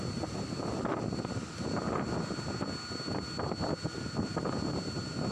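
Wind buffeting the microphone: an uneven, gusting rush with a steady high-pitched whine underneath.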